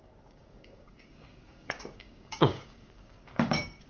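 Drinking from a ceramic mug: quiet sips, then a few short, sharp clinks and knocks of the mug in the second half.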